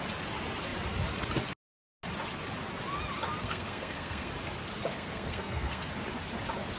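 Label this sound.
rain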